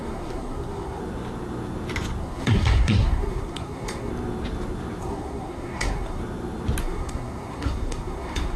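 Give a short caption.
Light clicks and taps from a screwdriver working on a laptop hard drive and its metal tray as the tray screws come out.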